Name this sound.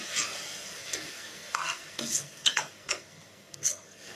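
frying pan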